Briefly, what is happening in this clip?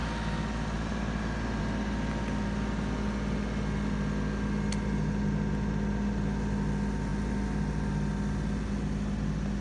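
Mitsubishi Minicab kei truck engine idling steadily.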